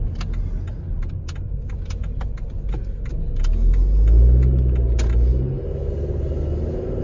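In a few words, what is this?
car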